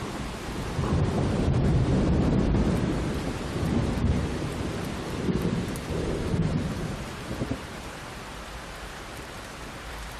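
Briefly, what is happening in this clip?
Thunderstorm.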